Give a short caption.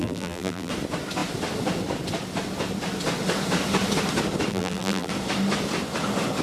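Train hauled by the GWR 28xx class 2-8-0 steam locomotive 3802 pulling away, heard from one of its carriages.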